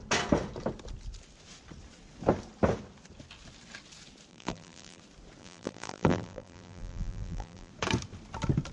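Split firewood logs being tossed onto a load of wood in a utility trailer: irregular wooden clunks and clatters, a few together at the start and near the end, and single knocks every second or two between.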